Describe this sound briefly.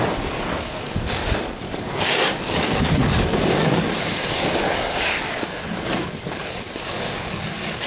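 Wind rushing over the microphone and the hiss and scrape of sliding over packed snow while riding down a ski slope.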